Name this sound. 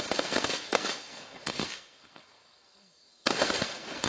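firework cake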